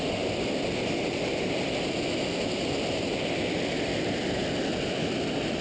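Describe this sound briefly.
Ramsey Cascades waterfall rushing steadily: falling water pouring over rock into a pool, one even, unbroken sound.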